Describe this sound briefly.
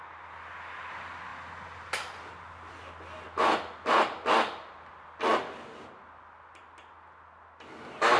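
Corrugated metal roofing being worked on by hand.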